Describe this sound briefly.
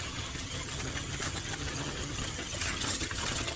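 Mountain bike running fast down a rough trail: wind on the microphone and the tyres rumbling and rattling over rock.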